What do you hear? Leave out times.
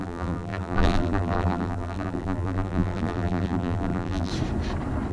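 Cabin noise of a 2020 Toyota RAV4 XLE driving slowly over a rough dirt trail: a steady rumble from the car and its tyres on rock and gravel, with occasional knocks and rattles.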